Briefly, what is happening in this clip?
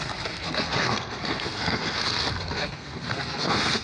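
Paper and plastic wrapping rustling and crackling as it is torn off a scooter wheel rim.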